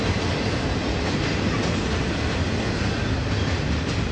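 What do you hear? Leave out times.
Loaded intermodal freight cars of a BNSF stack train rolling past close by in a steady, continuous rumble, with wheels clicking over the rail joints.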